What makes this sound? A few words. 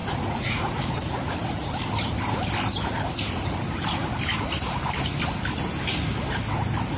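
mongoose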